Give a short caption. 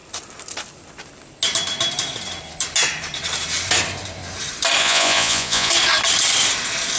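Irregular metallic clattering and scraping, in repeated loud bursts with a faint metallic ring: a metal feeding bowl and a long feeding pole knocking and scraping against chain-link cage fencing.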